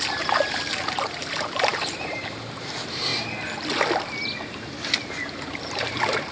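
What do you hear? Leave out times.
Water splashing and sloshing in a series of separate splashes as a large redtail catfish (pirarara) is lowered back into the lake and released.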